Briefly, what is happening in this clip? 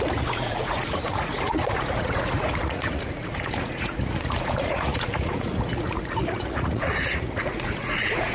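Ducks calling a few times over a steady low rumble.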